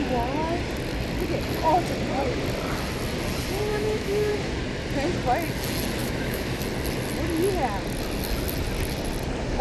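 Steady rush of water pouring through a dam spillway, with faint snatches of voices now and then.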